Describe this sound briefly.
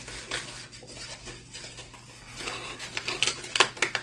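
A small cardboard box being carefully worked open with a blade: scattered scraping and clicks of card, and short rustles of packaging.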